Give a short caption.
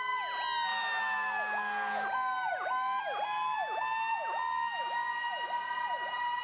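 Several fire truck sirens sounding at once.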